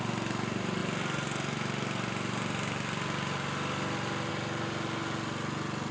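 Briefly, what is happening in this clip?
Craftsman LT1000 riding lawn tractor's engine running steadily.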